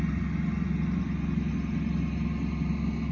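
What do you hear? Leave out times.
Tractor engine running under load as it pulls a bush hog rotary mower, a steady drone that shifts a little in pitch as it works.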